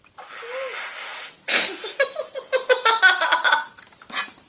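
Air blown through a drinking straw into a lump of slime, a breathy hiss lasting about a second, followed by a boy laughing in quick repeated bursts.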